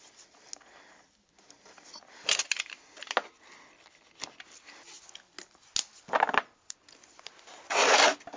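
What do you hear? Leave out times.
Paper being torn and crinkled by hand as it is pressed round a painted iron base to mask it.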